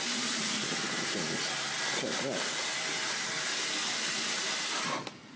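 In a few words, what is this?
water tap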